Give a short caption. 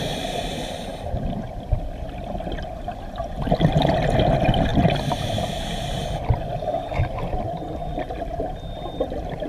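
Scuba regulator breathing heard underwater.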